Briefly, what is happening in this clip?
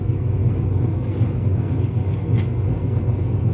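Steady low hum throughout.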